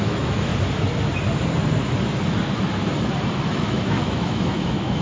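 LRT-1 first-generation light rail train moving along the station platform: a steady, loud rumble of wheels and running gear.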